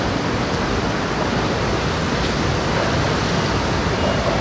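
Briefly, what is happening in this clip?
Steady rushing of wind and rain, with a few sharp ticks now and then.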